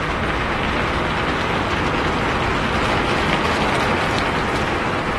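Soft, steady rainfall: an even hiss with faint scattered drop ticks.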